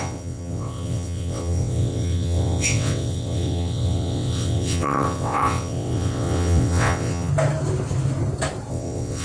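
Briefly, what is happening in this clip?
Gas stove burner lit under a kadhai of ghee heating for a tadka, with a low steady hum.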